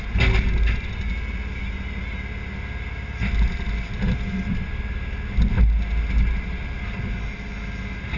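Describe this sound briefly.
Case 580 Super M backhoe's four-cylinder diesel engine running, heard from the operator's seat, its level rising and falling as the backhoe arm works.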